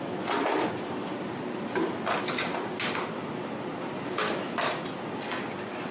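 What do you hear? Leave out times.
Kittens playing with a cardboard box and a fabric cat cube: a handful of brief knocks and scrapes.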